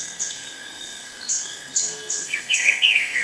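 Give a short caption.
Forest ambience.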